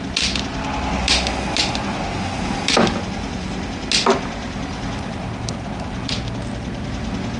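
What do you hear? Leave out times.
Footsteps and white-cane taps on a hard pavement: sharp, irregular clicks.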